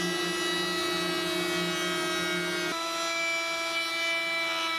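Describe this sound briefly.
Router mounted in a router table running at a steady whine while a bearing-guided bit shapes the edges of a wooden frame.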